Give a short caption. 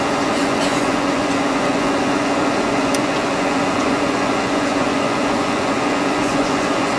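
Boeing 747-400's turbofan engines heard from inside the cabin while taxiing: a steady hum and whine.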